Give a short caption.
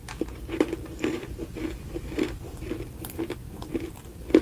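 Close-up ASMR chewing and biting of a cupcake topped with crunchy cereal pieces and candy. Sparse crisp crackles come first.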